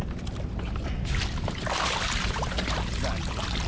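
Wind rumbling on the microphone on an open kayak, with a rush of hissing noise from about a second in.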